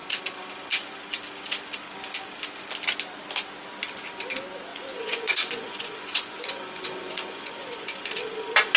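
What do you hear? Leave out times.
Irregular light metallic clicks and taps of tweezers and small pins and springs being handled against a brass Euro-cylinder lock body during assembly.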